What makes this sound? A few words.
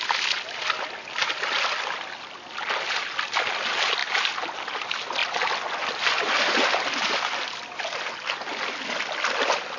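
water splashing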